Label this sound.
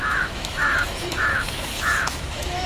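crow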